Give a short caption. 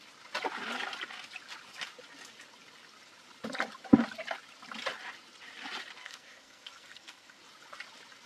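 Hands and a plastic basket splashing and sloshing in shallow muddy pond water while catching fish, with irregular rustles and snaps of branches being pulled aside and a few sharp knocks.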